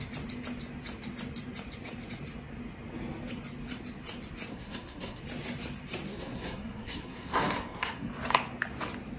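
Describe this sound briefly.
Grooming scissors snipping quickly and steadily through a cocker spaniel's long coat, faint. They run in long stretches broken by short pauses.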